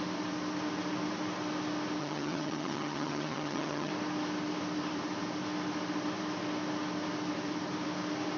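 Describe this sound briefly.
Large engine lathe running, spinning a big metal flange during a facing cut: a steady machine hum with two constant low drones under an even hiss.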